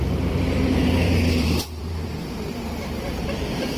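Heavy diesel road traffic, lorries and buses running past with a steady low engine drone. The drone drops off abruptly about two seconds in, leaving quieter traffic noise.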